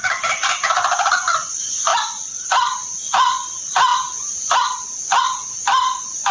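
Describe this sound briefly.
White-breasted waterhen calling, a recorded call of the kind played as a lure.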